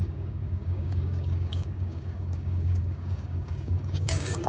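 A hand mixing and rubbing moist flour in a steel bowl: soft crumbly rustling, then sharper scraping clicks against the bowl about four seconds in. A steady low hum runs underneath.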